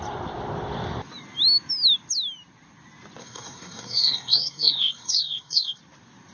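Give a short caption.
Rufous-collared sparrow (tico-tico) singing.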